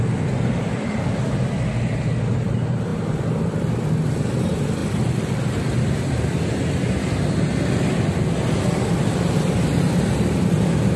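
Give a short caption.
Road traffic passing close by, mostly motorcycles with some cars and minibuses, engines and tyres going by one after another.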